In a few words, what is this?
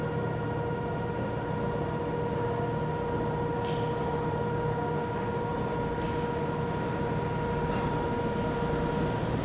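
monorail train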